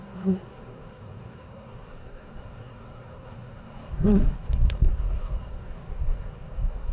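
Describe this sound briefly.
Honeybees buzzing around an open nuc box.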